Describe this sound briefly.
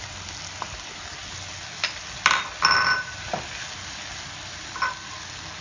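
Sliced okra sizzling as it is stir-fried in a non-stick pan, with a wooden spatula scraping and clacking against the pan.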